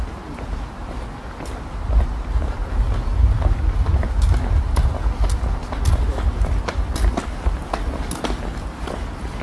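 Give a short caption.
Outdoor walking ambience.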